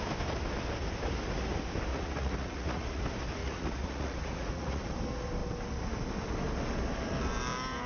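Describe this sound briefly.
Heavy wind rush over the microphone of a motorcycle at track speed.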